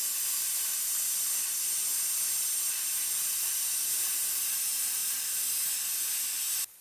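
Handheld plasma cutter cutting steel: a steady, loud hiss that cuts off abruptly about seven seconds in, leaving a much fainter hiss.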